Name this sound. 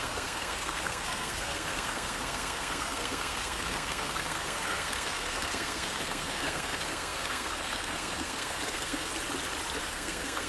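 stream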